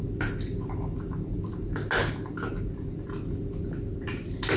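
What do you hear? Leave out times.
A dog chewing a bone: a few short, sharp crunches of teeth on bone.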